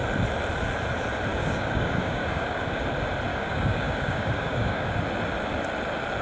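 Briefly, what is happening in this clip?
Saab 340A twin-turboprop airliner heard from a distance as a steady rushing noise during its landing rollout, with wind gusting on the microphone.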